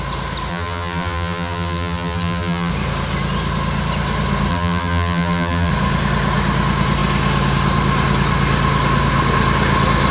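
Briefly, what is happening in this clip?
A diesel train approaches, its locomotive engine drone growing steadily louder.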